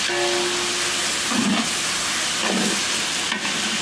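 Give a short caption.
A large batch of sliced onions frying in oil in a big biryani pot: a steady sizzle, with a ladle stirring and now and then knocking against the pot.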